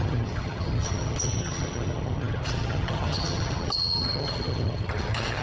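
Table tennis rally: the celluloid ball clicking off the table and the bats in quick succession, each hit short and sharp with a brief high ring, the sharpest about three and a half seconds in.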